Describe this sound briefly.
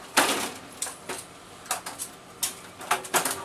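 Irregular clicks, knocks and rustling scrapes of a PDP-11/34A's cabinet being handled and turned on its side to get at its lower cover.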